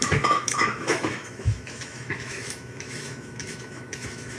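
A few short, soft clicks and rustles in the first two seconds, then quiet room tone.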